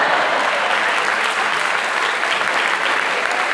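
Audience applauding steadily, a round of clapping in answer to a comedian's punchline.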